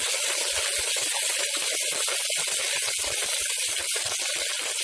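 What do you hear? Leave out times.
Garlic paste frying in hot mustard oil with whole spices in a pressure cooker, stirred with a spatula.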